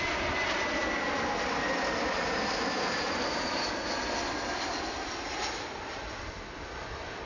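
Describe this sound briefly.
Airbus A321-200 airliner on final approach with its jet engines running.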